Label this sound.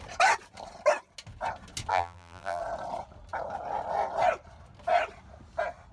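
dog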